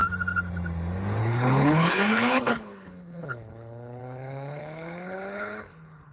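Big-turbo Saab 9-5's turbocharged four-cylinder accelerating hard from a standstill: the engine pitch rises, drops sharply at a gear change about two and a half seconds in, then climbs again as the car pulls away and fades. A brief high tyre squeal at the launch.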